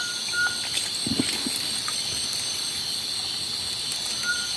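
Steady high-pitched chorus of night insects along a forest stream. Short high peeps come twice at the start and twice near the end, and a few brief low sounds come about one and a half seconds in.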